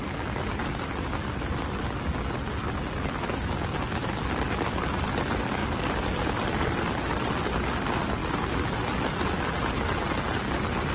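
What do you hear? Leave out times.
Steady rain falling on a city street, an even hiss, mixed with the noise of traffic.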